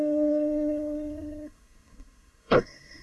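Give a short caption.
Tuning fork ringing with a steady low tone, fading slowly.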